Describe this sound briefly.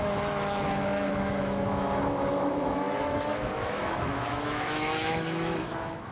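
Racing car engines on a circuit: several cars accelerating and braking through corners, their engine notes stepping up and down with gear changes and overlapping one another.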